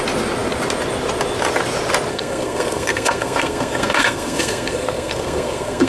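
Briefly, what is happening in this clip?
Plastic clicks and snaps as the laptop's plastic bottom access panel is unclipped and lifted off by hand: about half a dozen short, sharp clicks scattered over a low steady hiss.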